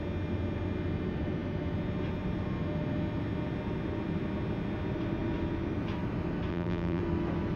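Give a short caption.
JR 201 series electric train running, heard from on board.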